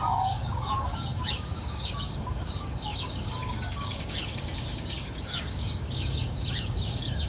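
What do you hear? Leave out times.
Bird chorus: many small birds chirping rapidly and high-pitched throughout.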